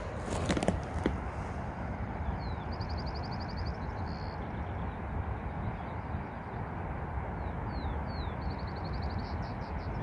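A small songbird singing two phrases, each a couple of quick down-slurred notes followed by a fast, high trill, over a faint steady outdoor hush. A few sharp clicks sound about half a second in.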